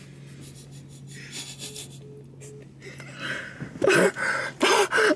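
Stifled, breathy laughter, then loud bursts of laughing and shrieking from several young men about four seconds in.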